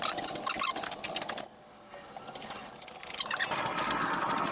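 Hand tools and metal parts clinking and clicking in quick, irregular strikes during reassembly of engine parts. The clinks break off about one and a half seconds in, and after a short pause a faint steady hum comes in with more clinks.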